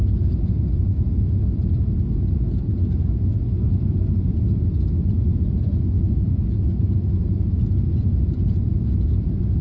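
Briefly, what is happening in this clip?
Cabin noise inside a Boeing 777-300ER on approach with flaps extended: a steady low rumble of airflow and engines that does not change.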